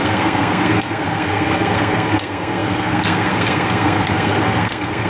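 Steady hiss and hum from the stove under a pan of hot oil, broken by three light clicks about one, two and a half, and five seconds in.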